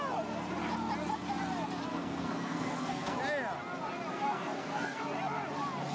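Derby car engines running in a steady drone on the track, under the voices and shouts of a grandstand crowd.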